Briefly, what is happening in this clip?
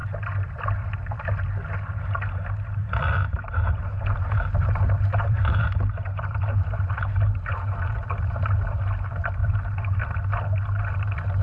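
Water splashing and slapping against the hull of a small sailing dinghy under way, over a steady low rumble of wind on the microphone.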